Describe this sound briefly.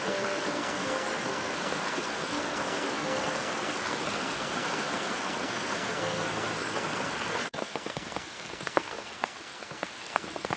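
Steady heavy rain falling on leaves, in cut-together clips that change loudness.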